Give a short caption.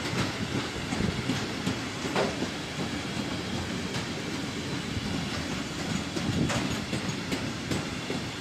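A freight train of tank wagons passing close by: steady rumble of steel wheels on the rails with a quick run of clicks over the rail joints.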